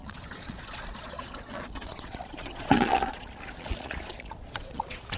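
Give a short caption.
Jacket fabric rubbing and scuffing against a body-worn action camera, with footsteps, while the wearer moves along the wet edge of a river.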